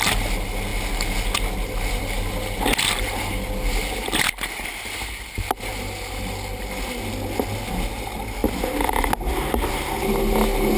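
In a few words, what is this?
motorboat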